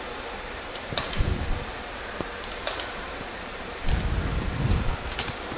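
A few faint, scattered clicks from a computer mouse and keyboard as a command is selected, pasted and entered. They sit over a steady background hiss.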